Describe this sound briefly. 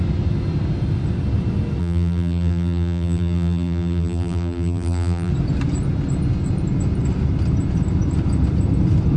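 Cabin noise of an Air France Boeing 777-300ER on its landing roll, heard from a window seat.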